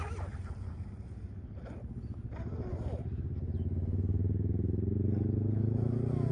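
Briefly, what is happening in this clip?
Radio-controlled catamaran's brushless Traxxas 380 motor on a 4S battery, running across the water.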